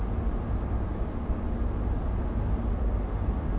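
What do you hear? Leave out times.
Steady rushing air noise of a powder-coating spray booth, from the booth's extraction and the powder spray gun's air, with a faint low hum under it.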